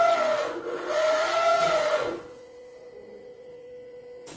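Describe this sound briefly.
Computerized embroidery machine powering up: a beep.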